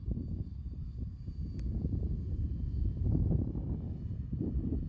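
Multirotor drone flying overhead on an automated guided-flight leg, its propeller noise heard from a distance as a steady faint whine over a low, uneven rumble.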